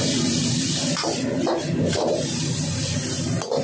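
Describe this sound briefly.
Noodles and shredded cabbage sizzling in a hot iron wok while a metal ladle stirs and scrapes them.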